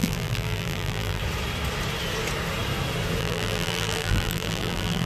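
Steady hum of street traffic, with two dull knocks, one just after the start and one about four seconds in.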